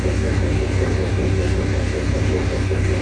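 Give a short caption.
A vehicle engine running steadily at a constant speed, with an even low hum, while the engine pack is being lifted out of the hull.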